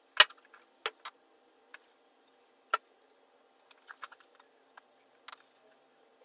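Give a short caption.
Scattered light clicks and taps of a small hand tool and fingers working at the bare steel door pillar of a VW Beetle body.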